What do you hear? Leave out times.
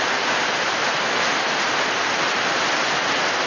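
Rain falling steadily: an even, unbroken hiss with no single drops or other events standing out.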